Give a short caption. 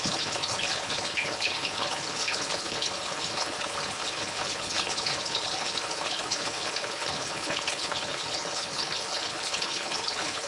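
Breadfruit slices deep-frying in oil in a stainless steel pot: a steady sizzle with dense fine crackling.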